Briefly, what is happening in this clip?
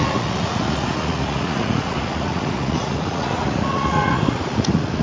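Steady low rumble of city traffic.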